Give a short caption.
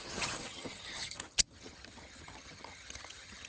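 Handling noises from a baitcasting rod and reel in a plastic kayak: short rustles and knocks.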